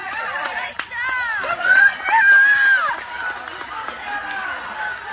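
Spectators shouting and cheering on runners coming in to the finish, several voices overlapping, with a loud drawn-out shout about one and a half to two and a half seconds in.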